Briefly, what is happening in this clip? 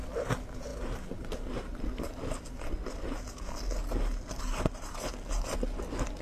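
Close-miked crunching and crackling of ice chunks being bitten and chewed, dense and irregular.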